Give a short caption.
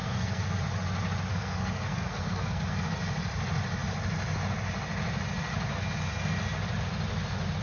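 Kubota DC70 Plus rice combine harvester's diesel engine running steadily under load while it cuts rice, a low, even hum with faint higher machinery whine on top.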